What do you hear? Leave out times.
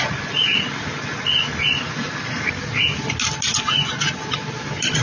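A metal teaspoon stirring a thick paste in a small glass bowl, giving a few light clinks against the glass.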